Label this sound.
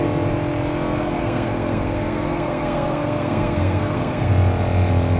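boat engine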